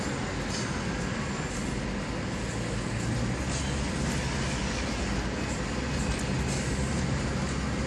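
Car driving along a road, heard from inside the cabin: a steady rumble of engine and tyre noise, with the low hum growing a little louder about three and a half seconds in.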